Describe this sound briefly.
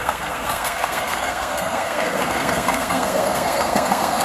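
Ace Trains LNER G5 0-4-4T battery-powered tinplate model locomotive and Hornby tinplate coaches running along O-gauge garden track, a steady rolling rattle of wheels on rails and motor. It grows gradually louder as the train approaches.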